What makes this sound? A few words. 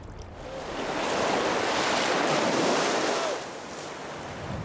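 surf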